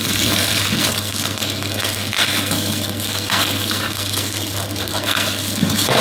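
Bubble wrap crinkling and rustling as it is slit open with a small folding knife and pulled apart, with sharp crackles now and then and a louder crumple near the end.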